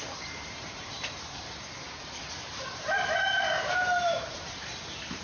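A rooster crows once about two and a half seconds in: a single drawn-out call lasting about a second and a half, with a short drop in pitch at the end, over faint background.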